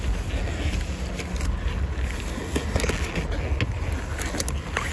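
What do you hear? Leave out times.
Steady low wind rumble on the microphone, with scattered small clicks and rustles from handling close to the mic.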